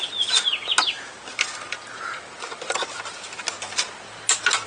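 Small birds chirping in short falling notes, with a few sharp clicks. The loudest is a quick cluster of two or three clicks near the end.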